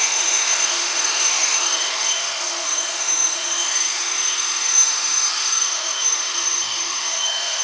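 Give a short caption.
Handheld vacuum cleaner spinning up and running with a steady motor whine over sofa fabric.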